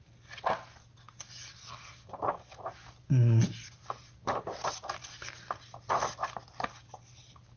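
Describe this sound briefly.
Paper comic book being handled and its pages turned.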